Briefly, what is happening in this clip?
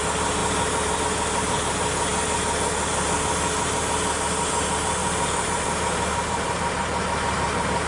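Albach Diamant 2000 wood chipper's 850 HP engine running steadily, with a constant whine above the engine note.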